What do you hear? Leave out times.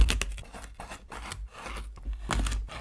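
Chef's knife cutting raw sweet potato on a wooden cutting board, each stroke a crisp crunch through the firm flesh.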